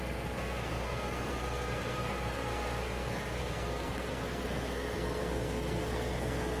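A steady engine drone with an even outdoor noise. Nothing starts, stops or changes.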